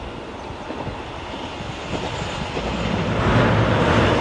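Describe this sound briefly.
A HOT3500 series diesel railcar passing on its rails.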